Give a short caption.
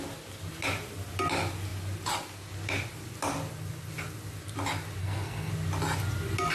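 Two spatulas stirring and tossing noodles and rice in a non-stick kadai: irregular scrapes and taps of the utensils against the pan, over a steady low hum.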